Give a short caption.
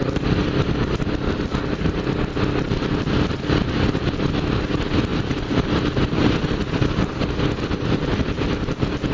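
Motorcycle engine running steadily at cruising speed, heard from on board with wind and road noise.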